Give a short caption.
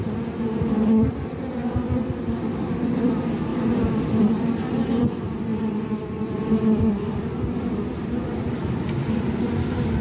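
Honey bees buzzing at a busy hive entrance: a steady, wavering hum of many wingbeats.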